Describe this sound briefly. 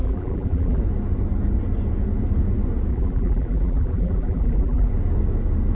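Steady low rumble of road and engine noise inside the cabin of a moving Toyota.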